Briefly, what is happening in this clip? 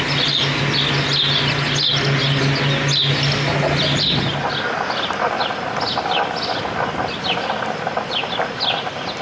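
Small birds chirping in quick, repeated short notes.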